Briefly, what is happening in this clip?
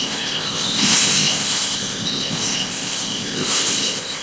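John Deere 3020 tractor running as it drives across the hayfield.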